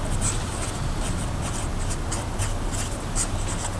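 Sharpie felt-tip marker writing on a sheet of paper: a quick run of short pen strokes, with a low steady hum underneath.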